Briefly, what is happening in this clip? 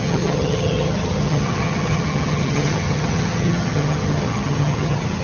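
Street traffic.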